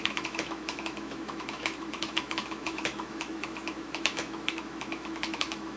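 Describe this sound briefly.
Fast, continuous typing on an LCK75 custom mechanical keyboard with lubed and filmed C3 Kiwi tactile switches, lubed stabilizers and Drop MT3 keycaps.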